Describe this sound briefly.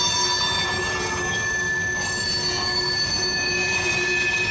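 Freight train of steel covered hopper grain cars rolling past at steady speed, its wheels squealing in several sustained high tones over a continuous rumble.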